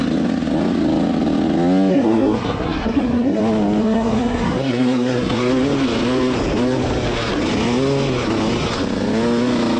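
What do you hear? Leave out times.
Yamaha YZ125X's 125cc single-cylinder two-stroke engine being ridden hard on the track, its pitch rising and falling again and again with throttle and gear changes.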